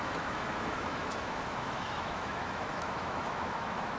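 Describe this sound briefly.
Steady road traffic noise, a continuous wash of passing cars.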